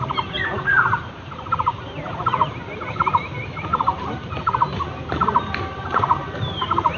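Bird calls: a short, quick rattling call repeated over and over, about once every two thirds of a second, with a few thin falling whistles, quiet against faint outdoor background.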